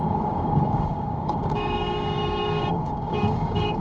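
Vehicle horn: one long honk of a little over a second, then three short quick toots near the end, over a steady rumble of road and engine noise.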